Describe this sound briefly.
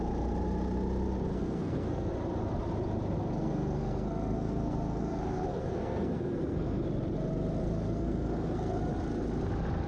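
Go-kart engine running hard. Its pitch climbs several times as the kart accelerates and drops back between climbs.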